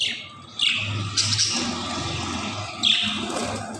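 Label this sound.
budgerigar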